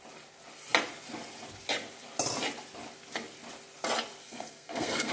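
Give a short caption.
Onions and chopped tomatoes frying in a pot, stirred with a spoon.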